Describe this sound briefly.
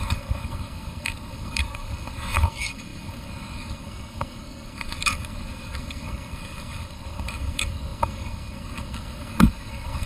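Scattered clicks and knocks as gear and the camera are handled, over a steady low rumble.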